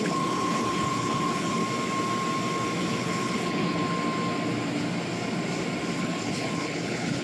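Steady rushing machine noise with a thin, steady whine that fades out near the end.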